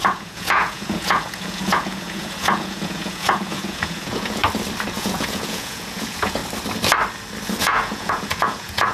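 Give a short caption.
Chef's knife slicing cucumber on a wooden cutting board.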